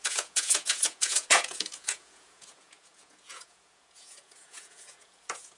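A deck of tarot cards being shuffled by hand: a quick run of card slaps, about six a second, for the first two seconds, then only faint, scattered card handling as a card is drawn.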